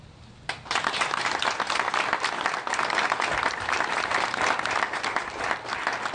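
Audience applauding, breaking out suddenly less than a second in.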